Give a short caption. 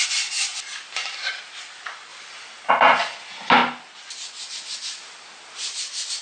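A cloth rubbing oil into the surface of a wooden board, a steady scrubbing hiss in stretches.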